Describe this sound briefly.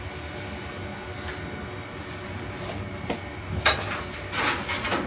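Network patch cables being handled in a cabled rack.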